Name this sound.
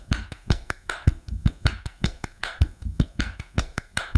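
clapping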